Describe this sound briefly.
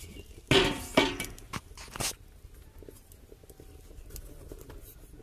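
Wood fire crackling faintly in a clay stove, with a few short scraping and rustling noises as tongs move a roti from the iron griddle onto the embers.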